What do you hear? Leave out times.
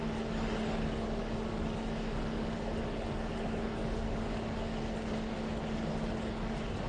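New Holland CR 8.90 combine harvester working in wheat: loud, steady machine noise with a constant hum that holds unchanged throughout.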